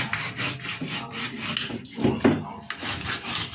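Kitchen knife sawing back and forth through a raw chicken, the blade rasping against the wooden chopping board in quick repeated strokes, several a second. A louder, duller knock a little past halfway, likely the knife or carcass against the board.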